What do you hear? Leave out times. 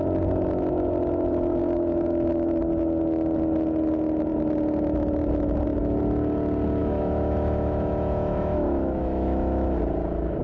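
2018 Mustang GT's 5.0-litre V8 running through a Corsa Sport cat-back exhaust with double-helix X-pipe while driving. The exhaust note falls slowly in pitch.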